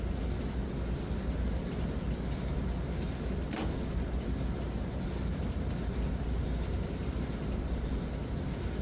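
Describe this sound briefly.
A steady low rumble runs throughout, with scattered light clicks from wires and terminals being handled in an electrical control panel.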